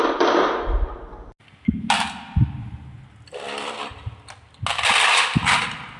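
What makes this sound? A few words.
marbles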